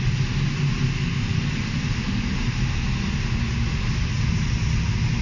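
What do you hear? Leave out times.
Steady, even mechanical noise of an industrial steam boiler running: the burner firing and its combustion-air blower fan turning.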